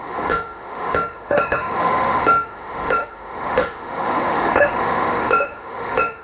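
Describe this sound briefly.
Hand forging.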